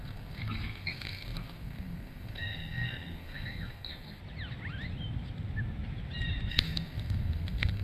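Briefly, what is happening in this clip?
Small birds calling in the background, several short calls and chirps, over a steady low rumble.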